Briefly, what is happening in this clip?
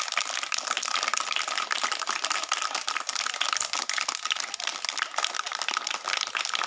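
A group of children clapping their hands steadily, many claps overlapping.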